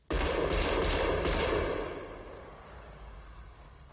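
A quick run of about four gunshots in the first second and a half, their echo dying away over the next second, followed by crickets chirping faintly.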